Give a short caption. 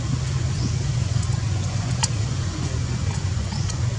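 A steady low engine rumble runs throughout.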